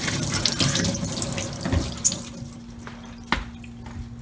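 Pull-down kitchen faucet sprayer running onto a shoe insole rinsed by hand in a stainless steel sink, shut off about two seconds in. A low steady hum and a single sharp click follow.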